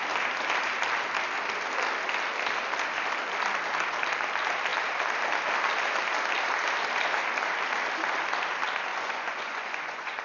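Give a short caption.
Audience applauding.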